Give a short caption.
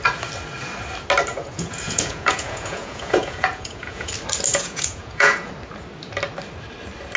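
Handling noise as a Rega RB251 tonearm is taken out and a Rega Planar 3 plinth is tipped up and lifted: irregular small metallic clinks and clicks.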